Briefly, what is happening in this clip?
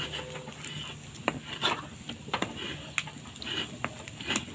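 Pitha cakes deep-frying in hot oil: a steady sizzle with irregular small pops and crackles.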